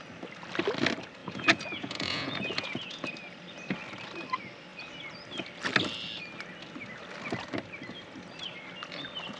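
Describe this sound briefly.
Oars being worked in a small rowboat.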